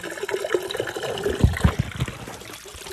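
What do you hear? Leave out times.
Water sloshing and trickling in a swimming pool as toy cars are scooped out with a net.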